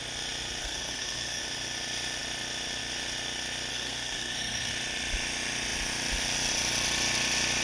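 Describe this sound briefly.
Snowblower engine running steadily while the machine throws snow.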